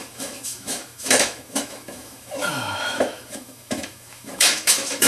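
Sharp metallic clicks and knocks, about five spread over a few seconds, from hands working on the steel cover of a residential breaker panel.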